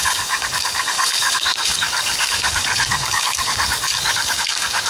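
Newfoundland dog panting in a quick, even rhythm with its mouth open and tongue out, with a few sharp ticks over it, the loudest near the end.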